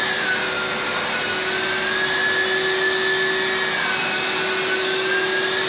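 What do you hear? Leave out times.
Long-reach drywall sander with its vacuum dust extraction running against a gypsum skim-coated ceiling: a steady motor drone with a higher whine that drifts up and down.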